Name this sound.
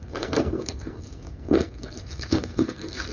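shrink-wrap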